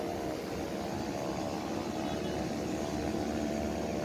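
Beechcraft King Air F90's twin turboprop engines running on the ground after landing: a steady, loud hum with a stack of propeller tones.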